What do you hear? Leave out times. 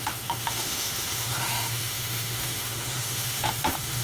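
Ginger-garlic paste sizzling steadily in hot oil in a frying pan, stirred with a spatula that knocks against the pan.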